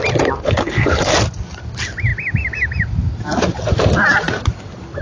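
Canada geese on grass, with scuffling and clicks for the first second or so, then a run of about five quick high chirps about two seconds in.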